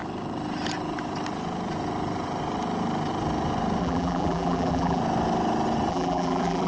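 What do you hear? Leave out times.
Vee-twin Stirling outboard engine, two LPG-fired alpha engines on a common crankshaft, running steadily with a hum of several held tones.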